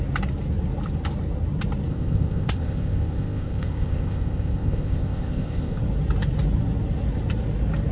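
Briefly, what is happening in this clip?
Steady low road and engine rumble inside the cabin of a moving car.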